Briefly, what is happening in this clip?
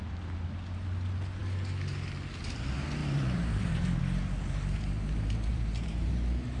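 Street traffic: car engines running and tyres hissing on wet asphalt as vehicles pass.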